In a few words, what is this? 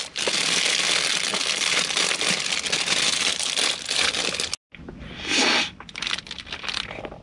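plastic wrapper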